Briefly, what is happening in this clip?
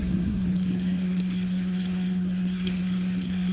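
Toy train set: a steady electric motor hum.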